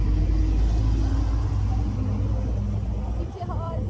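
Motorcycle riding off, its engine running under a heavy, steady rumble of wind buffeting the phone's microphone.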